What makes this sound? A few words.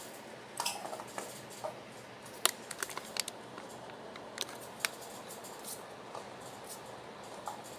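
paper cups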